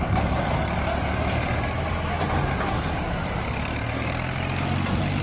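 Fiat 480 tractor's diesel engine running steadily under load, driving a wheat threshing machine, with a continuous mechanical rumble. A steady low engine tone becomes more pronounced about four and a half seconds in.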